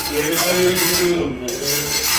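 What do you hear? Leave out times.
Steel knife blade scraped in quick repeated strokes.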